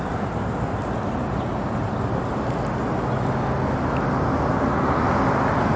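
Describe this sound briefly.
Steady outdoor background noise of distant road traffic, swelling and fading as vehicles pass.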